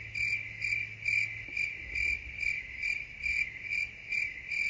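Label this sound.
cricket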